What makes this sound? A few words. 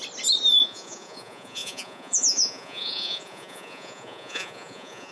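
songbird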